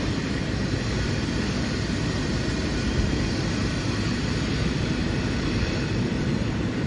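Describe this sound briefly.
Jet airliner passing high overhead, its engines making a steady, even rushing noise.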